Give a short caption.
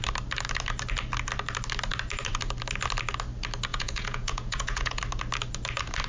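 Steady fast typing on the letter keys of an NK87 aluminum-case keyboard with lubed Gateron Ink Black linear switches and GMK keycaps, without the spacebar.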